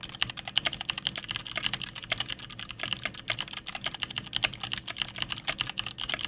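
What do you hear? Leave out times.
Fast typing on a 60% custom mechanical keyboard with lubed Kailh Speed Bronze clicky switches in an aluminium Tofu case: a dense clatter of keystrokes.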